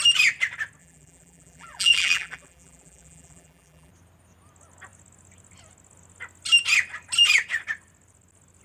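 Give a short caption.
Grey francolins calling: loud, harsh, repeated notes, each falling in pitch. They come in four bursts.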